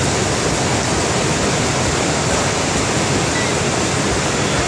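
Ocean surf breaking on the beach, a steady, even rushing wash of waves, with a short click or knock near the end.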